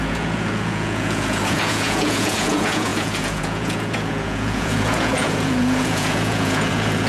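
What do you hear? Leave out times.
Doosan DX55W wheeled mini excavator's diesel engine running steadily under hydraulic load, with several clattering crashes of broken brick and concrete as the bucket digs through demolition rubble.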